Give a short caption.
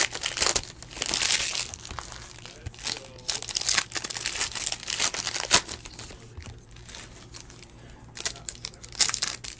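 Foil trading-card pack wrappers crinkling and tearing as packs are ripped open and handled, in irregular bursts of crackle.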